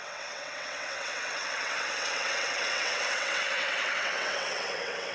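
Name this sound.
snowplow train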